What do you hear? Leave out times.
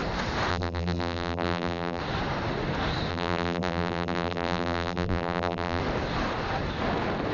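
Steady rush of wind over the microphone of a small camera worn on the back of a peregrine falcon in flight.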